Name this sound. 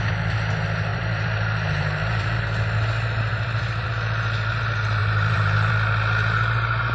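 tractor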